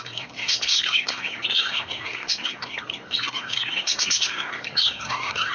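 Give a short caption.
A flock of budgerigars chattering and warbling, with many short, sharp squawks and chirps overlapping without a break.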